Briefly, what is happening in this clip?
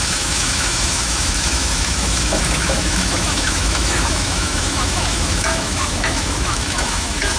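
Shrimp frying faintly in a wok, with long chopsticks stirring and clicking against the pan now and then.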